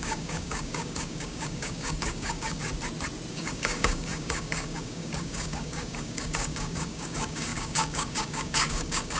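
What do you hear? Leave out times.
Flat paintbrush scratching back and forth on a small textured canvas in quick, repeated short strokes, blending the paint.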